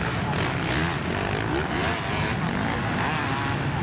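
Many off-road motorcycle engines revving together as a pack of enduro bikes climbs the sand dunes. Their pitches rise and fall over one another in a loud, continuous din.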